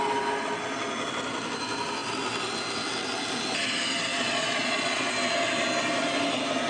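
Bandsaw running steadily as its blade cuts around a cardboard concrete-form tube that is turned against it; the sound shifts slightly about halfway through.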